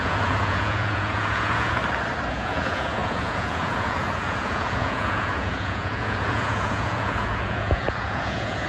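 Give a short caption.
Continuous traffic noise from cars and trucks on a busy multi-lane expressway, with a low engine hum that comes and goes as heavier vehicles pass. A few sharp clicks cut through.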